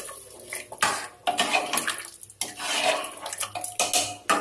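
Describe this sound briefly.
A steel ladle stirring thick dal in an aluminium pressure cooker pot, with irregular metal-on-metal clinks and scrapes against the pot's sides.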